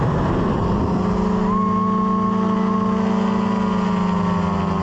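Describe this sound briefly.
Small propeller aircraft engine running under wind rush. Its pitch drops, rises and falls again several times as the throttle is changed.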